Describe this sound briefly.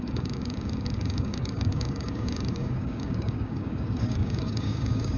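Steady engine and road noise of a moving car, heard from inside the cabin.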